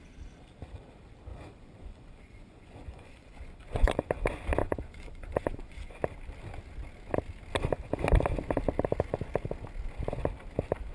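Mountain bike clattering over rocky singletrack, heard close up from the handlebars: irregular knocks and rattles of the chain, frame and tyres on stones, starting about three and a half seconds in after a quiet stretch.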